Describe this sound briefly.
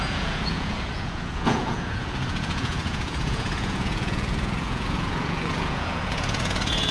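Steady rush of road and traffic noise with wind on the microphone while riding a bicycle past cars, with a few brief knocks.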